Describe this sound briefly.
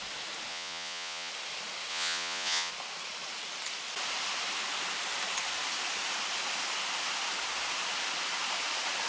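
A steady rushing hiss.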